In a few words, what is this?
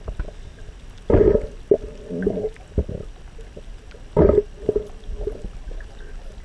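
underwater water movement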